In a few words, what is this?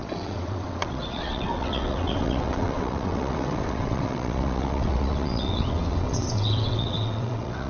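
background noise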